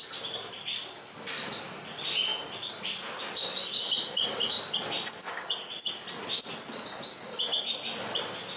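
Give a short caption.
European goldfinches twittering and chirping, several birds at once in quick, overlapping bursts, with wing flutters as they fly between perches.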